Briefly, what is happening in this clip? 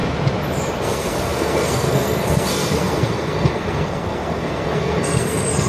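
Passenger train, the 14738 Tilak Bridge–Bhiwani Express, running past on the adjacent track close by: a steady rumble and clatter of its coach wheels on the rails.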